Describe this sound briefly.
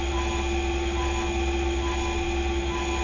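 Skyfire SVM-2 CNC mill cutting aluminum with flood coolant: a steady spindle whine over a low rumble, with a faint regular ticking.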